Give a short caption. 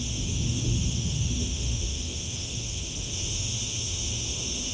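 Steady, unbroken high-pitched drone of a cicada chorus, with a faint steady low hum beneath it.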